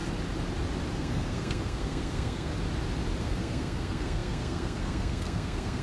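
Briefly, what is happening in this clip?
Steady, even rushing background noise outdoors, with a few faint clicks.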